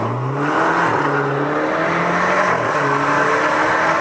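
Alfa Romeo Giulia's turbocharged engine with an aftermarket air intake, heard from inside the cabin under hard acceleration. The engine note climbs in pitch and drops back with the upshifts, over a loud intake and turbo rush.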